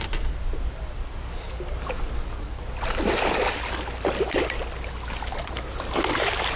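Hooked largemouth bass splashing at the surface as it is reeled in beside the boat: a bout of splashing about two and a half seconds in and another about six seconds in, with a few sharp clicks.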